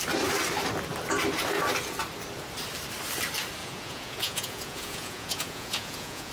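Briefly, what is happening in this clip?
Self-adhesive window flashing tape being handled and pressed down across the top of a window.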